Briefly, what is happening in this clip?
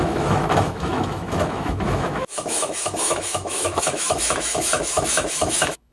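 Latex balloons rubbing against each other as they are handled and pressed into a balloon-ring frame.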